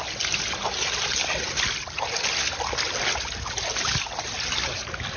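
Water lapping and splashing, with wind on the microphone giving a steady low rumble.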